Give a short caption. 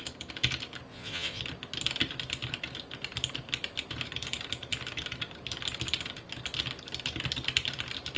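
Continuous typing on an XD75RE ortholinear mechanical keyboard fitted with lubed Gateron Yellow linear switches on 62 g springs and GMK keycaps: a dense, steady stream of keystroke clacks.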